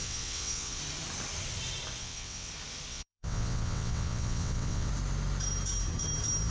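Bus interior: quiet cabin noise, then after an abrupt cut about halfway through, the bus engine's louder steady low drone as it runs.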